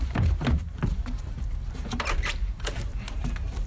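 Hands knocking and banging on a wooden door: irregular knocks and thumps, turning into a rapid flurry of knocks at the very end.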